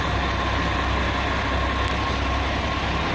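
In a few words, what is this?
loader engine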